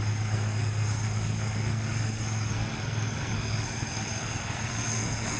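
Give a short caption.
Heavy truck engine running with a steady low drone as the vehicles move slowly in convoy, with steady high-pitched tones above it.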